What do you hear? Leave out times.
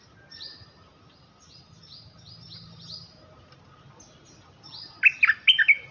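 A caged decoy bulbul calling.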